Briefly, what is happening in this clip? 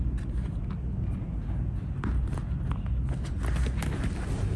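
Small clicks and taps of a plastic air-mattress valve cap being pressed and twisted shut.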